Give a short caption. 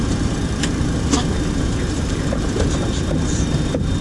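Steady hum inside a Boeing 737-800 flight deck at the gate, with a run of switch clicks as the crew works through the shutdown procedure.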